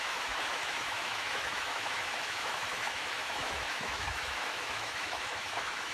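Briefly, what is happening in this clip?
Hot oil in a propane turkey-fryer pot bubbling and sizzling hard, a steady hiss as a whole turkey is lowered into it on a pole.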